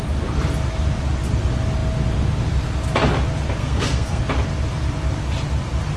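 Steady low rumble of the departing ferry New Koshiki's engines as it pulls away across the harbour, with a faint steady hum above it. A few short knocks come about three and four seconds in.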